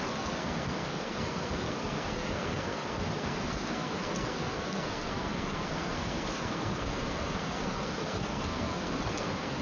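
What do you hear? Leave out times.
Steady rushing of a river, with a few faint pops and crackles from firewood burning in a metal fire bowl, heard now and then.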